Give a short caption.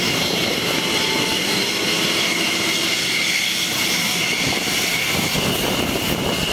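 F-16C Fighting Falcon jet engines running on the ground at taxi power: a steady noise carrying a high, steady whine.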